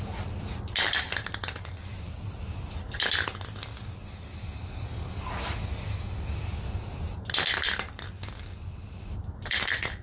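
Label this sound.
spray can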